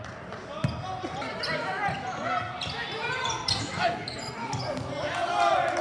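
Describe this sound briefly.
A basketball bouncing on a hardwood gym floor during play, a series of sharp thuds, with players' and spectators' voices echoing in the gym.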